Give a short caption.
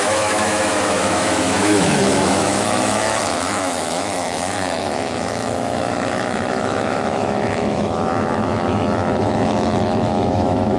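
Drag-racing motorcycle engines running loud and steady at high revs.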